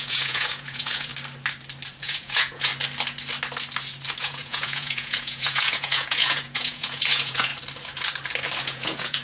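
Foil Magic Origins booster pack wrapper crinkling and crackling as it is handled and torn open, with many quick crackles close together.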